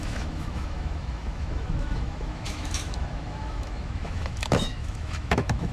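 Steady low rumble of a car, with several sharp knocks and rattles in the last few seconds.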